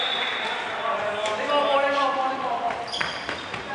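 Dodgeball play echoing in a sports hall: balls bouncing and hitting the wooden floor with sharp knocks, and players calling out. A referee's whistle sounds steadily for about a second at the start, and a second short, shrill whistle comes just after three seconds.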